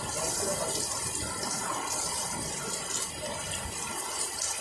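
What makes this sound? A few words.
rain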